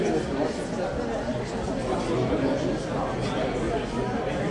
pavement in front of the gallery baba berlin, opening of an exhibition, people talking
the city, the country & me: july 3, 2009